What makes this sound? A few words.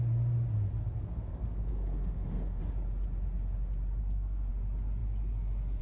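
car engine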